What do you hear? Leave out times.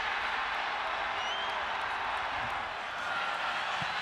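Stadium crowd cheering.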